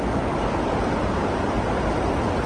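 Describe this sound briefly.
Steady rushing of a flowing river: an even noise with no distinct events.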